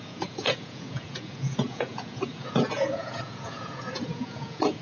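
Sticky white slime made from glukol glue being squeezed and pressed between the fingers, giving irregular wet clicks and pops.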